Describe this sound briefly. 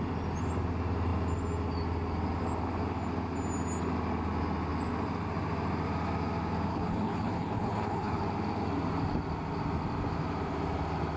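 Caterpillar 140G motor grader's six-cylinder diesel engine running steadily as the grader drives and turns on gravel.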